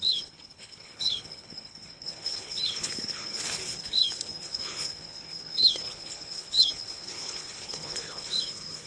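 A bird repeats a short call that hooks downward in pitch, about once a second, over a steady high-pitched insect drone. Leaves and twigs rustle as the branches are handled.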